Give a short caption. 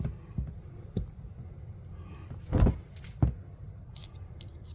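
Sharp metallic clicks and taps as a flat-head screwdriver works the screw of a worm-drive hose clamp on a hose mender.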